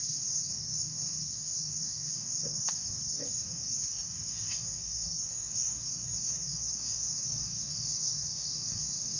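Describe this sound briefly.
Loud, steady, high-pitched chorus of insects, with a low steady hum beneath and a few faint clicks.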